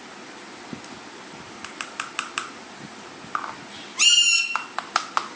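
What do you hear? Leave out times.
Pet parrot giving a string of short chirps and clicks.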